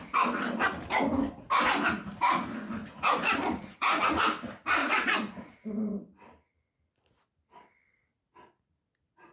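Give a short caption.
Dogs at play: a short high yip.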